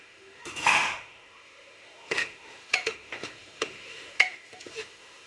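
A steel plate lid scraping as it is slid off a cooking pot about half a second in, then a metal ladle stirring chicken and field beans in the pot, knocking sharply against the pot's side about ten times.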